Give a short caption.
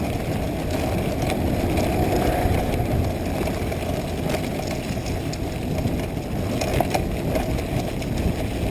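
Corratec mountain bike rolling along a gravel road, heard from a handlebar-mounted camera: a steady rumble and rattle of the tyres and frame over the loose surface, with a few sharper knocks from bumps.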